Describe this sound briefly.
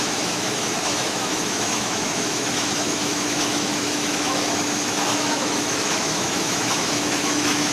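An offset printing press fitted with an anilox coating unit and a UV curing conveyor dryer, running steadily: a continuous mechanical drone with a constant low hum and a high hiss.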